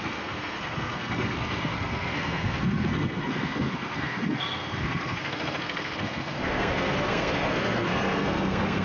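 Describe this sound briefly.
Roadside traffic noise: vehicle engines and road noise over a general street din.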